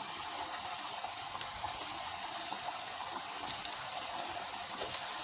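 Cornflour-coated potato finger fries frying in hot oil: a faint, steady sizzle with scattered small crackles.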